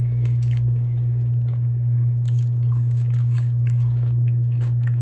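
Close-up chewing and biting of french fries, with soft crunching mouth sounds, over a steady low hum.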